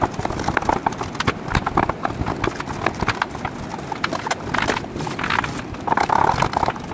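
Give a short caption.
Kitchen knife chopping vegetables on a wooden cutting board: quick, irregular knocks of the blade on the wood.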